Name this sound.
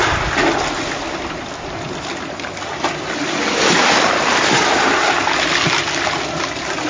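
sea waves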